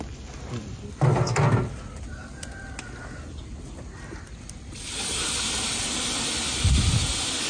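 Water poured from a metal jug into a large aluminium cooking pot over a wood fire. It gives a steady rushing hiss that starts suddenly about halfway through and holds to the end.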